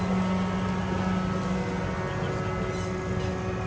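Steady electric fan motor hum with a low drone and several faint overtones, blowing across a smoking charcoal grill of mutton skewers, with a faint hiss over it.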